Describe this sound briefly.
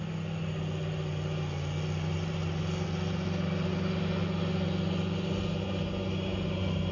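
The 9.0-litre six-cylinder turbo diesel of a John Deere 8430 tractor runs hard under load, pulling a 915 V-Ripper subsoiler through the ground.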